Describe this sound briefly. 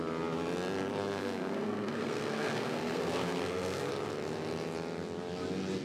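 Several small racing motorcycle engines revving hard, their pitch falling and rising with the throttle as the bikes pass through a corner.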